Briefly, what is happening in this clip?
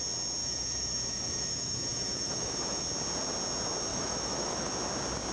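Radio-controlled helicopter in flight, heard from its onboard camera.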